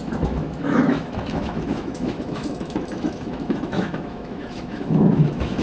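Small dogs playing rough, with two louder dog vocal sounds, about a second in and again near the end, over light scuffling.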